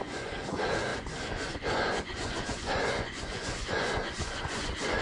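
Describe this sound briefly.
A man panting hard while hurrying along a loose shale-and-gravel lakeshore.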